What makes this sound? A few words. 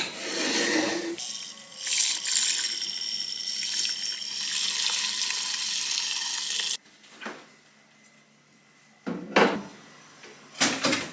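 milk frother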